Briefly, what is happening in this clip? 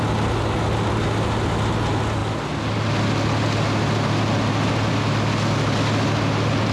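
International 686 tractor running steadily with its mounted New Idea corn picker working through standing corn: a constant engine hum under a dense clatter of the picker and stalks feeding through. The engine note and noise change abruptly a few times.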